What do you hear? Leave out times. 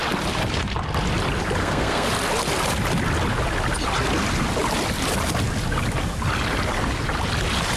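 Sea water splashing and rushing along a boat's hull, with wind buffeting the microphone.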